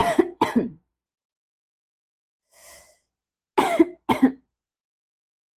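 A woman coughing: two pairs of short, harsh coughs about three seconds apart, with a breathy exhale between them, brought on by a sip of sour, spicy cuko sauce.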